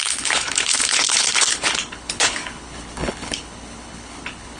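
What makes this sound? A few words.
foil wrapper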